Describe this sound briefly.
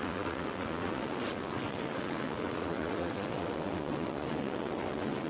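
Fast river water rushing steadily over rocks and through riffles.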